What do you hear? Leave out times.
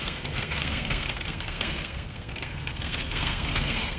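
Renault 4L driving slowly over a rough dirt track, heard from inside the cabin: a steady low engine and road rumble, with the body and loose items rattling and clattering over the bumps.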